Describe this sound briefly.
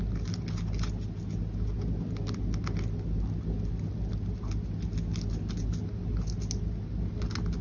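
White-bellied caique parrot chewing and tearing a fresh pea pod with its beak: faint, scattered crackling and snipping clicks.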